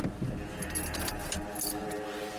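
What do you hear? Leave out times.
A few sharp clicks and rattles from inside a parked car.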